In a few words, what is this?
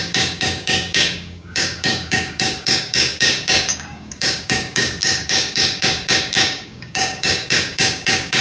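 hammer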